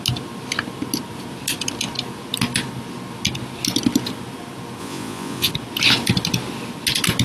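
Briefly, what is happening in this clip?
Computer keyboard being typed on: irregular light key clicks in short runs.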